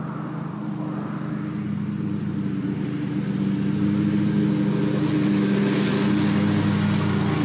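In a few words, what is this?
ride-on mower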